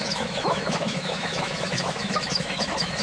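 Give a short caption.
Backyard chickens giving occasional short clucks, over frequent quick high chirps from small birds and a steady low hum.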